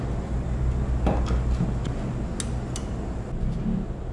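A few sharp, separate clicks and light knocks of a graphics card being unlatched, pulled from its motherboard slot and set down on the table.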